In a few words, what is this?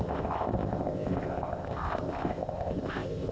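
river water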